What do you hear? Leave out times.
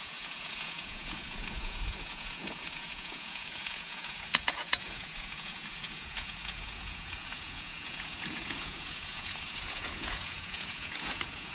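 Onions, peas and green vegetables sizzling in oil in a camping pot on a small gas stove as they are stirred with a wooden spatula.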